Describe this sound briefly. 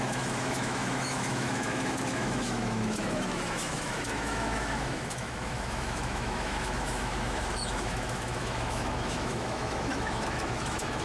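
T-150K tractor's YaMZ diesel engine running steadily under load, heard from inside the cab as it pulls a cultivator, with a dense roar and many sharp rattles from the cab.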